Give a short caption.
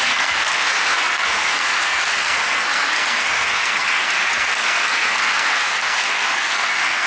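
Concert-hall audience applauding.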